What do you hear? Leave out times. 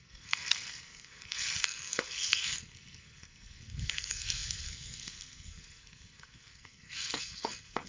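Diced chicken and onion sizzling in a wide stainless steel pan as a wooden spatula stirs them.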